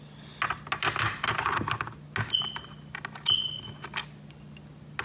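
Hard plastic puzzle pieces clicking and clattering against a plastic peg board and against each other as they are fitted on and shifted by hand, in several short bursts of clicks.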